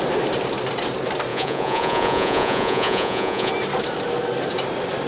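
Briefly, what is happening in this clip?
Subaru Impreza rally car's flat-four engine running hard under load, heard from inside the cabin, over a dense rush of gravel spraying against the underbody and wheel arches on a loose forest track.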